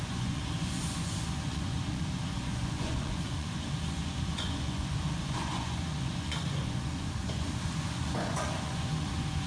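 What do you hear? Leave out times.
Commercial kitchen ambience.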